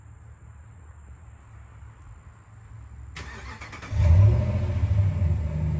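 Ram 1500 pickup's engine started: the starter cranks about three seconds in, the engine catches with a brief rev, then settles into a steady idle.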